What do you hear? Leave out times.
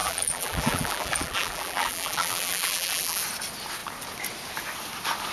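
A Boxer puppy and a Belgian Tervuren play-fighting: scuffling, breathing and small dog vocal sounds.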